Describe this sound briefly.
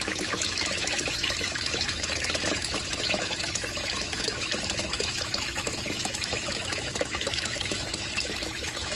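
Water falling steadily from a stone fountain into a pool, a continuous even rush with no break.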